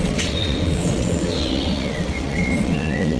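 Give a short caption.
Small birds chirping and singing in short gliding notes over a steady low outdoor rumble, with a few faint sharp clicks.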